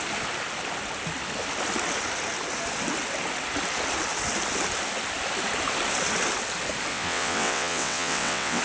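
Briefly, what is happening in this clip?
Small wind-driven river waves lapping and washing onto a sandy shore, a steady wash of water.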